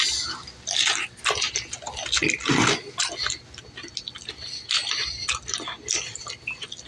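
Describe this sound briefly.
A person chewing fried fish and french fries close to the microphone, with irregular wet mouth clicks and smacks.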